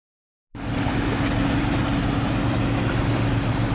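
Steady running of a small engine, most likely the gold suction dredge across the river, a constant low drone under a rushing hiss of moving water. It starts abruptly about three quarters of a second in.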